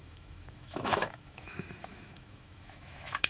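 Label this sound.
model train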